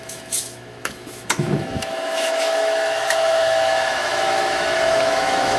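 A few light clicks, then about two seconds in a steady mechanical hum with a whine starts and holds: the boiler's circulator pump running while the burner is not firing.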